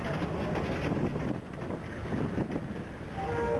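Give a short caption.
Freight box cars rolling past with steady wheel-on-rail noise.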